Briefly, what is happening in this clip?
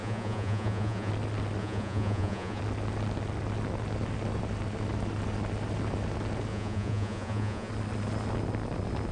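Camera drone's propellers and motors humming steadily at close range, a strong low hum with a thin high whine above it that wavers slightly in pitch now and then.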